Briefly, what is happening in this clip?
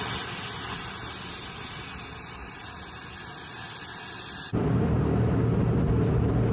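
Power tools working steel in several short clips.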